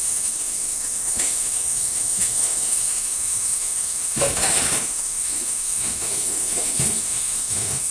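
Curry spice paste sizzling in oil in a frying pan, the paste cooked until the oil separates. About halfway through comes a louder burst of sizzling and clatter as raw chicken pieces go into the hot oil.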